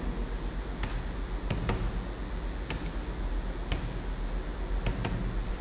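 Computer keyboard being typed on slowly, about eight separate key clicks spaced out with pauses, over a steady low hum and hiss.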